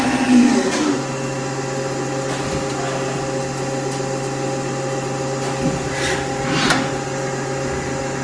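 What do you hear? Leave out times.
Haas SL-20T CNC lathe running a short program.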